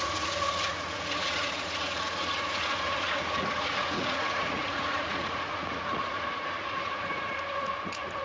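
CSX freight train's diesel locomotive running away down the line. A steady high whine and a lower tone sit over the engine and wheel noise, with a few light rail clicks about halfway through. It grows quieter near the end.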